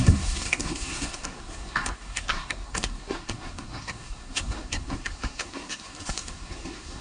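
Close-up eating sounds: a short slurp as a cooked snail is sucked from its shell at the start, then chewing with many small, irregular crisp clicks as a raw cucumber is bitten and crunched.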